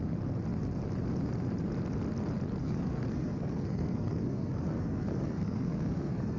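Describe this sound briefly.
Evolution Revo weight-shift ultralight trike in cruise flight: the steady, even drone of its pusher engine and propeller mixed with rushing wind. It does not change in pitch or level throughout.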